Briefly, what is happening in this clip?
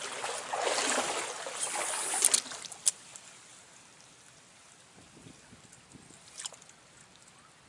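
Stream water splashing and sloshing close by.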